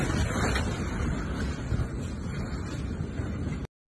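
Heavy low rumble and rushing wind buffeting a phone microphone as the Beirut port explosion's blast wave and dust cloud sweep over. It cuts off abruptly near the end and gives way to a different steady rushing noise.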